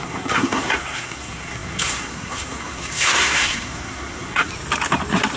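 Water sloshing and splashing as a bucket is dipped into a shallow ditch and its water thrown out, bailing the ditch dry. The loudest splash comes about halfway through, with shorter splashes before and after.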